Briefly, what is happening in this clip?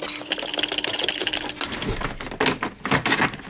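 Hands handling a black plastic mains panel-mount socket with a hinged cover and pushing it into its cutout in a wooden enclosure panel.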